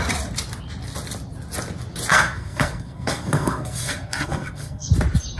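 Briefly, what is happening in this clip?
Wooden chair set down on brick paving.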